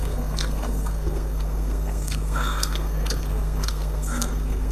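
Close-miked eating sounds of a person eating fish and rice by hand: chewing with scattered small wet clicks and smacks, over a steady low electrical hum.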